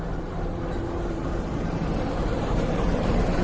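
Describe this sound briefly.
Diesel shunting locomotive S-291 approaching under power.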